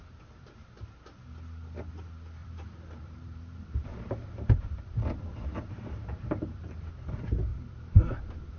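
Scattered knocks and clunks of objects being handled while working in a boat's engine compartment, the loudest about four and a half seconds in and again near the end, over a low steady hum.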